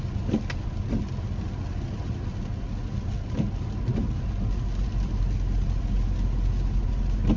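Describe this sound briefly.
Car cabin on a rainy drive: a steady low rumble of engine and tyres on the wet road, with scattered taps of raindrops hitting the windshield.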